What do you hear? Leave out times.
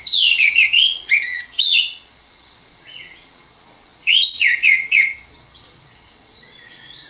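Orange-headed thrush singing.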